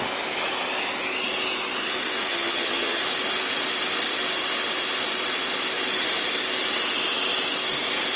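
Mr. TIG Series PowerPlasma 50 plasma cutter torch burning in open air, a steady hiss of compressed air and arc with a faint steady hum. The arc stays on after the trigger is released because the machine's toggle switch is set to CNC mode.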